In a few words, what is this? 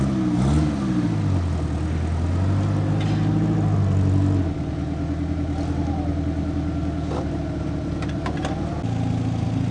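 car engine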